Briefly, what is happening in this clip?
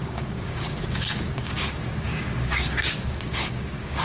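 A stack of die-cut stickers being flipped through by hand: irregular soft flicks and slides of the sticker cards rubbing against each other, over a faint steady low hum.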